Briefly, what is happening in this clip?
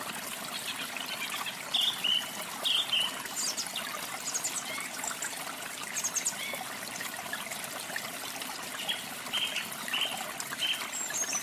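Water running and trickling steadily, with songbirds chirping in short scattered bursts over it, in several clusters of quick chirps.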